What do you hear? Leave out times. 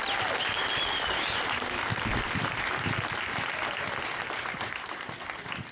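An audience clapping, the applause fading gradually away to almost nothing.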